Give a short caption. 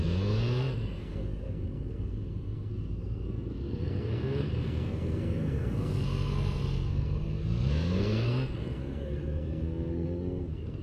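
Motorcycles riding tight circles close past.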